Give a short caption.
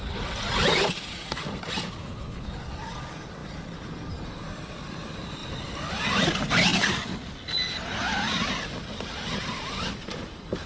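Radio-controlled monster truck being driven hard on a dirt track. Its motor whines up and down in pitch with each burst of throttle, over the rough noise of its tyres on dirt and leaves.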